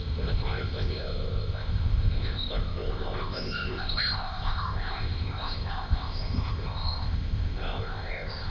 臺南公園, Tainan City - Children's play area
Children's play area, Traffic sound, in the park